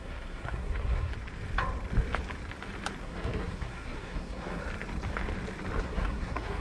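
Mountain bike rolling along a dirt singletrack: tyres crunching over the dirt, with scattered small clicks and rattles and a steady low rumble.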